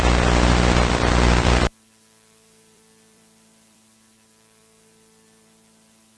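Loud analog static hiss with a low electrical hum underneath, cutting off suddenly about two seconds in. Near silence follows, with only a faint hum left.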